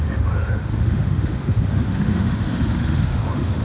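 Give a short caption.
Vintage motorcycle engines running as a parade of old motorcycles, including one with a sidecar, rides slowly past close by, mixed with voices.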